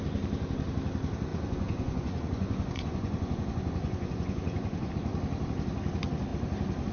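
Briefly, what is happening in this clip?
A small engine running steadily at idle, a fast even pulsing with a steady low hum, with a few faint clicks over it.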